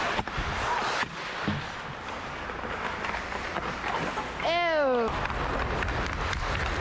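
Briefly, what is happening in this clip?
Hockey skates carving and scraping on ice, with frequent sharp knocks of a stick blade on the puck, picked up by a helmet camera.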